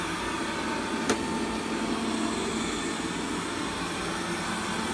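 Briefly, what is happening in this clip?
Robit V7s Pro robot vacuum running on carpet.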